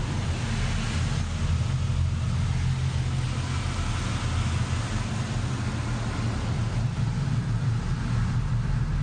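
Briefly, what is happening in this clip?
Automatic car wash heard from inside a minivan's cabin: a loud, steady rumble of the wash machinery with water spraying and hissing against the body and windows.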